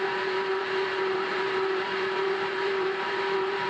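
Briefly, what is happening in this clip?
Cross-flow micro-hydro turbine running steadily, a constant mechanical hum over the rush of water pouring out of its outlet.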